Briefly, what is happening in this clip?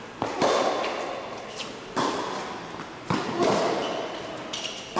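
Tennis ball and racquets in a rally on an indoor hard court.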